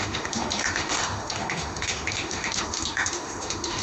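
Chopped cashews frying in hot ghee in a small pan: a faint, irregular crackle of small pops and sizzle.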